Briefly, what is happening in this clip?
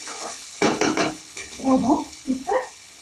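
A metal spatula stirring and scraping cubes of raw plantain in an oiled kadai, a run of short sharp scrapes over a light frying sizzle.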